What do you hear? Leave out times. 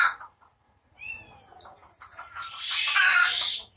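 A cat meowing.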